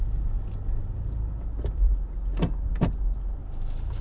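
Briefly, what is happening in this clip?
A car driving in a rainstorm, heard from inside: a steady low rumble of engine and tyres.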